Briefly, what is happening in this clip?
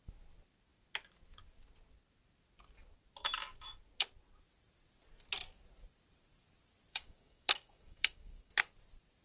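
Plastic clicks and snaps from a laptop's screen bezel and its clips being handled and pried, irregular.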